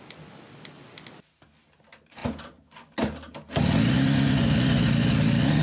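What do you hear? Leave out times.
Ural sidecar motorcycle's flat-twin engine running.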